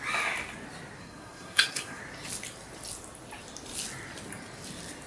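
Close-miked wet chewing and lip smacks from a mouthful of rice and sticky rice-flour greens eaten by hand, with one sharp click about one and a half seconds in.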